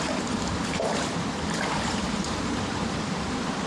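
Steady rush of running water, with a sharp knock about a second in and a lighter click just under two seconds in.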